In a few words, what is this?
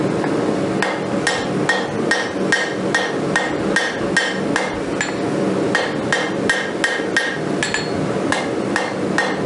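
hammer on anvil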